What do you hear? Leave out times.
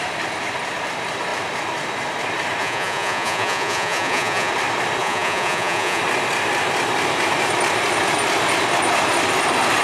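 Two Class 50 diesel locomotives, with their English Electric sixteen-cylinder engines, approaching at the head of a passenger train. They grow steadily louder as they come closer.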